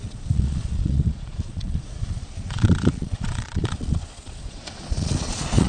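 Wind buffeting the microphone in uneven low gusts, with two short hissing scrapes about two and a half and three and a half seconds in, as a skier's edges carve across hard-packed snow close by.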